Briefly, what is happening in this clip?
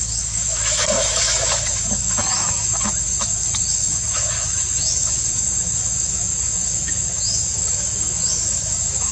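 Steady high-pitched drone of insects, with scattered faint short chirps and a low rumble underneath.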